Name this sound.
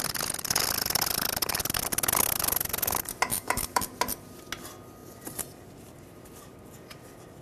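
ratchet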